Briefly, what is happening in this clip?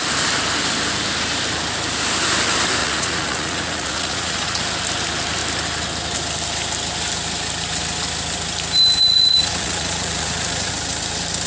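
Karsan Jest+ minibus engine running as the minibus drives slowly past on a slushy, snowy road, with tyre noise on the wet surface.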